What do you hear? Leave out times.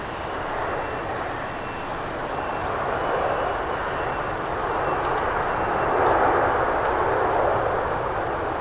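Jet airliner engines rumbling as an Airbus A350-900 lands.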